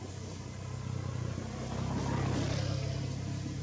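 A motor vehicle passing by: its engine hum and road noise swell to a peak a little past halfway, then fade.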